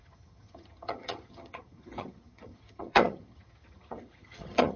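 Sheet-metal knocks and clicks from handling a car's raised hood and its prop rod, with two sharp knocks, the louder about three seconds in and another near the end.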